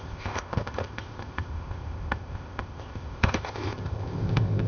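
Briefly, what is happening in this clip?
BMW car heard from inside the cabin pulling away and speeding up. A sharp click comes first.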